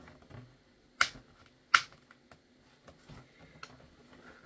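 Plastic blister pack being peeled open from its cardboard backing: light crinkling and clicking, with two sharp plastic snaps about a second and two seconds in.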